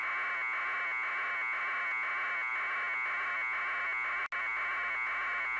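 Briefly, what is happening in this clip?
Steady buzzing hiss with a faint fast flutter.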